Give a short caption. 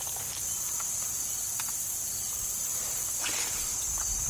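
Steady high-pitched insect chorus, a continuous trill.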